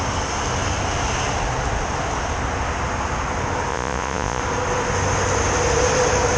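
Cruiser motorcycle engine idling: a steady low rumble, with a faint steady tone growing a little louder about four and a half seconds in.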